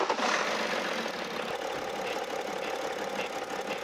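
BMW X6 3.0d's inline-six turbodiesel starting up, then settling into a steady idle. From about two seconds in, faint high squeaks come about once a second: the 'duck' noise that the mechanic traces to a pinched rubber diaphragm in a failing EGR valve.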